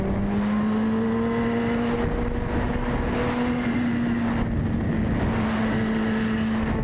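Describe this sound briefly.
Motorcycle engine running at speed under heavy wind rush.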